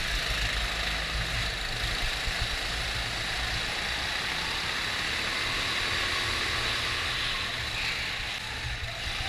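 Go-kart engine running as the kart drives around the track, heard from an onboard camera, with a steady low rumble.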